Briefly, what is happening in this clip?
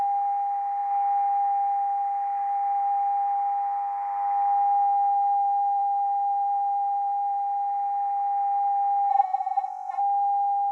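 RWM time-signal station's unmodulated carrier received on a Degen DE1103 shortwave radio, heard as one steady whistle-like tone over band hiss.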